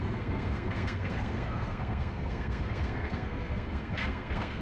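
Passenger train's LHB coaches rolling past on the rails: a steady low rumble of wheels on track with scattered clicks, and two sharp clanks a little after four seconds in.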